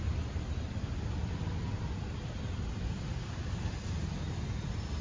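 Steady low rumble of a car driving in slow city traffic, heard from inside the car: engine and tyre noise.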